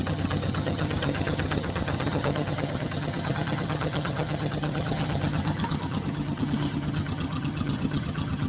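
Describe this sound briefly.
Two-wheel hand tractor's single-cylinder diesel engine running steadily under load as it drags a blebes bladed roller through a flooded rice field, a fast even firing pulse throughout.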